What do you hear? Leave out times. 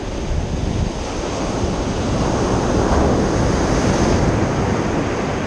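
Sea surf breaking on a sandy, pebbly beach.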